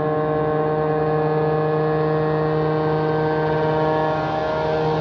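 Single-engine piston floatplane on its take-off run at full power, engine and propeller holding a steady, even drone made of several tones.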